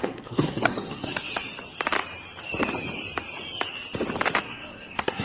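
Fireworks going off: irregular sharp bangs and crackling pops several times a second over low rumbling swells, with a wavering high whistle running through.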